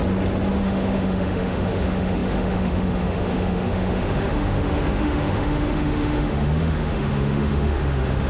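Sherp all-terrain vehicle's diesel engine running steadily as it drives, a low drone whose pitch drops a little about six and a half seconds in.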